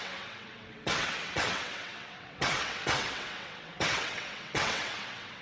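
A series of loud sharp bangs, about nine in all, one every half second to a second. Each dies away in a long echo around a large room.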